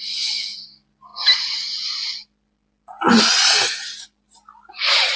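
A woman breathing audibly while holding a yoga forearm stand: four breaths about a second apart, the third the loudest.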